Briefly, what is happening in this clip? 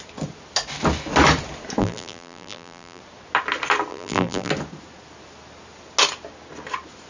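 Sharp clicks and short clattering knocks of cartridges and reloading-press parts being handled.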